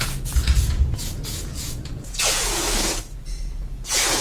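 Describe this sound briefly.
Handwork at a workbench: scattered clicks.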